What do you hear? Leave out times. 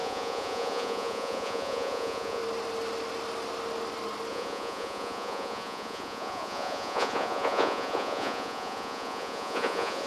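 Hydraulic excavator and diesel dump truck running while the excavator digs and loads soil into the truck: a steady engine drone with wavering whining tones.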